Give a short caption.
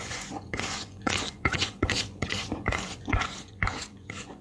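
Close-up chewing and crunching of chalk eaten by the spoonful, with quieter mouth noises.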